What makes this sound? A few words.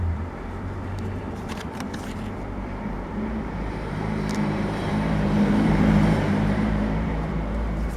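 vehicle engine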